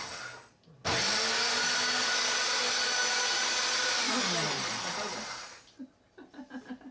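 Ladyship high-speed blender blending a smoothie. It cuts out about half a second in, starts again with a rising whine as the motor spins up, and runs steadily for a few seconds. It then winds down and stops about five and a half seconds in.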